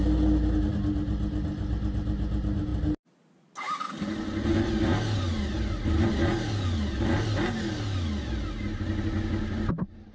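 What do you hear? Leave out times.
Honda VFR400 motorcycle's V4 engine running, revved up and down in repeated blips between spells of steady running.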